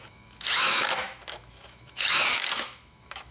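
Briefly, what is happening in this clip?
Power drill-driver whirring in two short runs as it drives wood screws through the holes of a closed Soss 518 invisible hinge into a wooden door edge.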